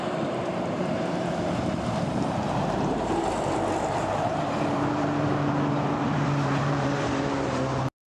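Scania lorry pulling a tank-container trailer passing close by: its diesel engine running with steady tones under a haze of tyre and road noise. The sound cuts off abruptly about seven and a half seconds in.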